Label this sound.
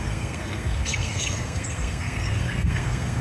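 bird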